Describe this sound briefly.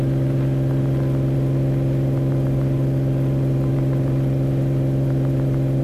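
Beechcraft Bonanza F33's piston engine and propeller droning steadily at constant power, heard from inside the cockpit.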